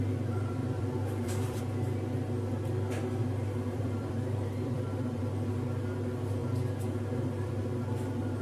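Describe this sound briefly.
Steady machine hum at an even level.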